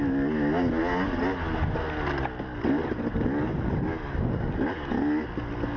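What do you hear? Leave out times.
Motocross bike engine at racing speed, revving up and falling off again and again.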